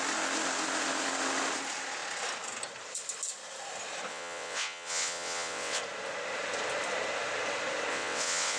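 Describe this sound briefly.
QTJ4-26A concrete block-making machine working.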